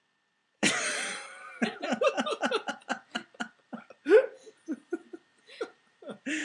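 A person laughing hard, starting suddenly about half a second in with one loud burst, then a long run of short, rapid laughs.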